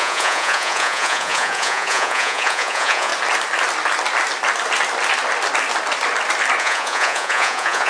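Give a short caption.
Audience applauding, breaking out all at once and holding steady with a dense patter of many hands clapping.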